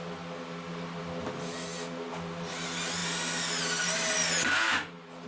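Cordless drill running for about three seconds, starting about one and a half seconds in, its motor whine bending and rising as it works into plywood. It is loudest just before it cuts off suddenly. A faint steady hum sits underneath.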